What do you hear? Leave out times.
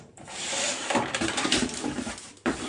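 Plastic fischertechnik base plates and print bed being slid and scraped across a wooden tabletop.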